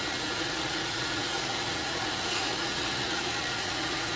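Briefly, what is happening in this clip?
Steady mechanical hum of running equipment: a constant low drone with a faint high whine, even throughout with no separate knocks or calls.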